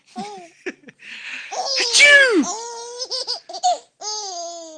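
Young infant laughing in a string of short, high-pitched bursts, with the loudest squeal about two seconds in, rising and then falling away.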